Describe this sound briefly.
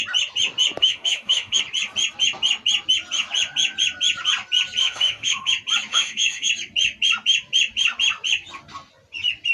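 Muscovy ducklings peeping.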